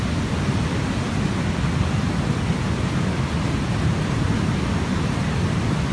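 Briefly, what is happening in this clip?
Flash-flood water rushing down a normally dry creek, a steady dense rush of noise.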